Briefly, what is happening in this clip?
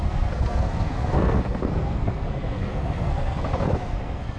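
Wind rushing over the microphone of an electric bike riding at speed, a steady low rumble.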